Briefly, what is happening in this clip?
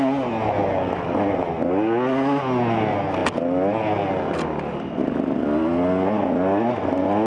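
Single-cylinder two-stroke engine of a 2015 KTM 200 XC-W dirt bike under race riding, its pitch rising hard and dropping back again and again as the throttle is worked through the gears, with a few sharp ticks scattered through it.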